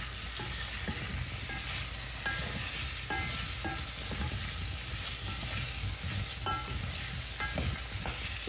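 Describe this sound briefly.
Potato wedges frying in hot oil in a metal pot, a steady sizzle, with a spatula scraping and knocking against the pot as they are stirred.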